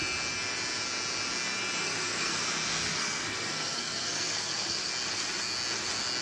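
Electric hair trimmer running steadily as it is drawn up the neck, cutting beard stubble.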